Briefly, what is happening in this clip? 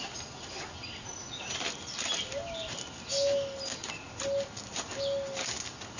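A Great Pyrenees digging in dry dirt with its front paws: an irregular run of scratching and scraping strokes.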